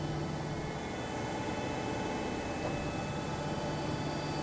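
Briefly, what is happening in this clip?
Test stand running an NR-22 fuel pump from a MiG-21 engine during its adjustment and acceptance test. A steady mechanical hum with several whining tones grows gradually louder.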